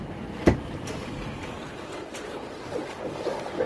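Wind and water noise aboard a sailing yacht under way, with one sharp knock less than a second in and a few short, faint creaks near the end.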